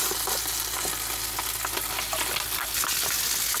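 Eggs frying in a small pan on a gas burner: a steady sizzle with frequent small crackling pops.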